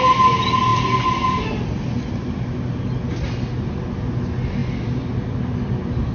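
Sydney Trains Waratah A-set electric train pulling out and moving away: a high steady whine and a second whine falling in pitch die out in the first two seconds. After that comes a low, steady hum and rumble of the train rolling off, slowly fading.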